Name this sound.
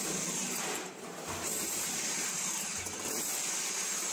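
power drill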